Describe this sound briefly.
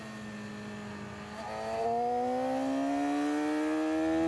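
Yamaha R6 RJ15 inline-four sport-bike engine heard from onboard over wind rush, its note rising and falling as the rider winds it up and rolls off through the bends, with several quick gear-change drops in pitch.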